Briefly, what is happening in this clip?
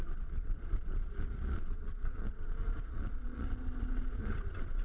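Wind buffeting an outside-mounted microphone on a hatchback at track speed, with tyre and road rumble. The car's engine note rises and falls faintly underneath as it accelerates and shifts.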